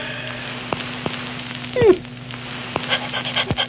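Old English Sheepdog giving one short yelp that falls sharply in pitch about two seconds in, then faint panting near the end, over a steady low hum and a few scattered clicks.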